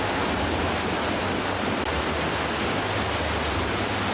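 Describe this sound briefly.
Cascading water rushing steadily and loudly.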